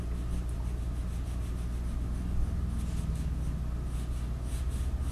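Pencil drawing on paper: quick, repeated strokes scratching as lines are sketched, over a faint steady low hum.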